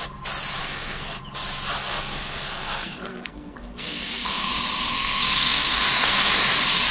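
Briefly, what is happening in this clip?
Airbrush spraying paint in hissing bursts, broken by several short pauses where the trigger is let off.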